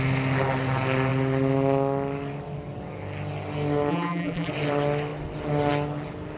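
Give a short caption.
Edge 540 aerobatic plane's six-cylinder Lycoming piston engine and propeller running hard through an aerobatic display. The drone keeps rising and falling in pitch as the plane climbs, dives and passes.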